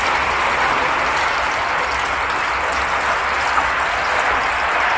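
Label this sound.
creek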